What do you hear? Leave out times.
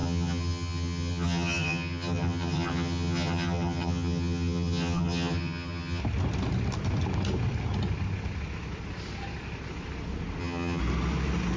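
McNeilus rear-loader garbage truck's diesel engine running steadily, with repeated bangs and knocks as plastic trash carts are tipped and rapped against the rear hopper.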